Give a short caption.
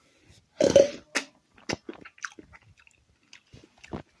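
A person chewing melon close to the mic.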